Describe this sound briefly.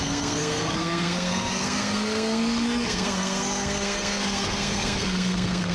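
Vauxhall XE four-cylinder race engine of a racing pickup truck, heard from inside the cabin, running hard under load.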